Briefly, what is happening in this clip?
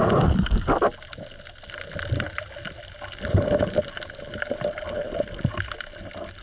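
Underwater water noise picked up through an action camera's waterproof housing: irregular swishing and gurgling with knocks and bumps from the diver's movement and handling of the speargun and speared fish, over a faint steady high whine.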